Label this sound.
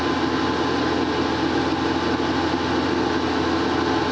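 lathe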